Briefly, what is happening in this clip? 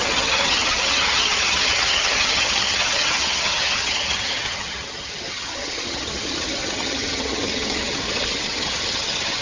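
HO scale model trains rolling along the track: a steady rushing hiss of metal wheels on rail with a faint motor hum.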